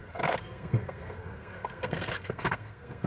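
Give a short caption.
Handling noises from taking apart an induction cooktop: irregular clicks, knocks and rattles of its plastic casing, coil and glass top being lifted and set down, over a steady low rumble.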